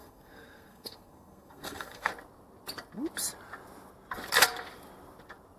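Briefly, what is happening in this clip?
Kawasaki KDX220R two-stroke dirt bike being kick-started: a few mechanical clunks of the kickstarter going through its stroke.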